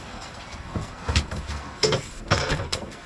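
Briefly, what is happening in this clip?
Irregular knocks and slaps on a fishing boat's deck as black rockfish are unhooked from a jig line: the fish flop on the deck hatches and the hooks and gear clatter, over a steady low rumble.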